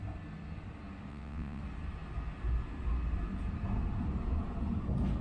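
Tram running along its rails, heard from inside the passenger car: a low rumble of wheels and motors that eases off slightly, then grows louder from about two seconds in.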